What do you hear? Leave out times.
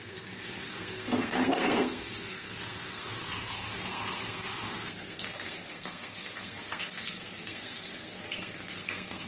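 A metal spatula scraping and knocking against a metal wok as chilli chicken in sauce is stir-fried over a low sizzle.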